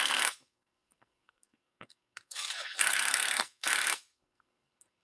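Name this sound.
electric screwdriver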